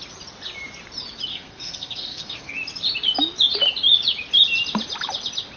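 Small birds chirping and calling over a quiet outdoor background, the calls growing busier about halfway through with quick trilled notes.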